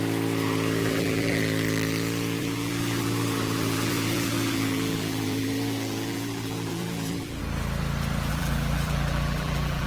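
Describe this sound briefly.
Hustler zero-turn riding mower running while it mows, its cutting deck spinning nylon string lines in place of steel blades.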